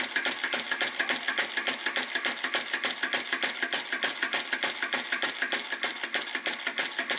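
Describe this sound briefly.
Retrol VE-01 crossbeam flame-licker vacuum engine running with a rapid, even mechanical clatter from its valve and beam linkage, on a flame turned down low.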